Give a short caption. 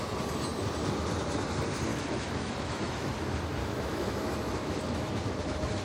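Freight cars of a mixed freight train rolling past steadily, with the wheels running over the rails and a faint wheel squeal at times.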